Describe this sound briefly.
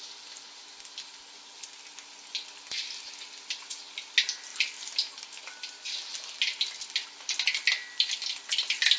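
Cornstarch-and-flour-battered shrimp deep-frying in hot oil in a wok.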